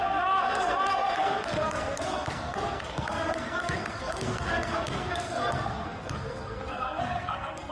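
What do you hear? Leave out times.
Basketball game in a large, echoing sports hall: the ball bouncing on the court and sneakers squeaking, with players' and bench voices calling out across the floor.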